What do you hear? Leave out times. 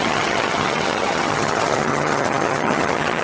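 Small waves washing onto a sandy river beach.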